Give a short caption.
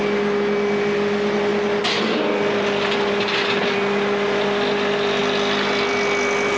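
Bobcat skid-steer loader's diesel engine running steadily under throttle, its pitch shifting a few times as it works.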